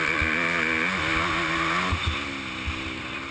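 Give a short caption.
A Yamaha YZ250F's four-stroke single-cylinder motocross engine, heard from the rider's helmet, revving up and down through the gears as it accelerates and backs off around a dirt track. A steady rush of noise and sharp low thumps run under it as the bike hits bumps.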